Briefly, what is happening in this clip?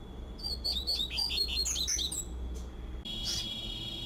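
Double-collared seedeater (coleiro) singing: two phrases of rapid high notes.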